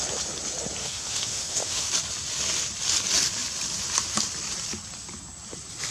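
Forest ambience: a steady high-pitched insect hiss, with scattered short clicks and crackles of dry leaf litter.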